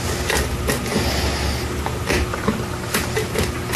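Lock picking: faint metallic ticks and a handful of sharp clicks from a steel pick working the pins of a brass pin-tumbler lock cylinder held under tension in a vise, pins clicking as they set.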